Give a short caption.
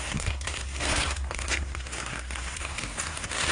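Plastic bag of seed-starting potting mix crinkling and rustling as it is handled and tipped.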